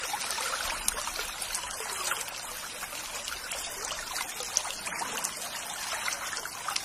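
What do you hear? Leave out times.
Spring water trickling through a narrow grassy channel, a faint steady babble.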